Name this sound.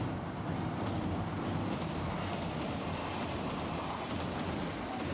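train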